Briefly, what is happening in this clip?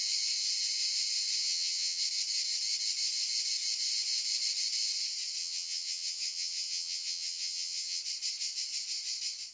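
Cicadas singing: a shrill, rapidly pulsing buzz that steps up and down in loudness.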